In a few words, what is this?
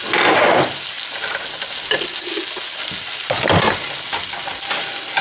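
frying pan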